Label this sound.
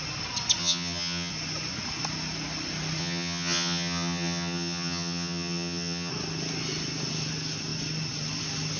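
engine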